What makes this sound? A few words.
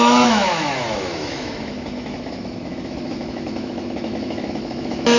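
chainsaw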